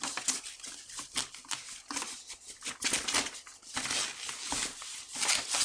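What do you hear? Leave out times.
Plastic bag and wrapping rustling and crinkling while a packaged robot vacuum is handled, with scattered clicks and knocks of cardboard packaging.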